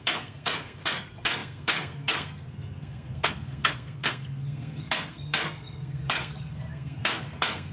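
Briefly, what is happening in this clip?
A claw hammer striking repeatedly.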